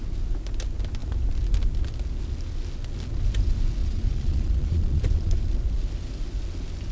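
A car driving on a wet road in rain, heard from inside the cabin: a steady low rumble of road and engine noise, with a few scattered sharp ticks.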